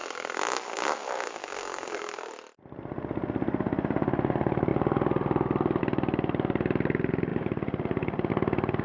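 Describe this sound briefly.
Nitro-powered RC motorbike's OS 20 glow engine revving up and down again and again as the bike laps at speed.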